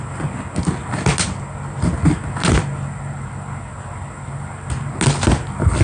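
Scissors snipping at the clear plastic wrap around a cardboard box: a few sharp snips a second or more apart, with two close together near the end.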